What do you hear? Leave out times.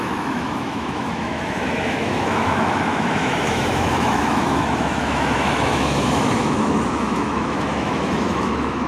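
Street traffic: cars passing one after another with a steady hum of engines and tyres.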